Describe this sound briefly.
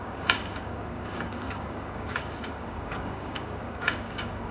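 Kitchen knife chopping a red onion on a wooden cutting board: sharp, irregular taps of the blade striking the board, some louder than others.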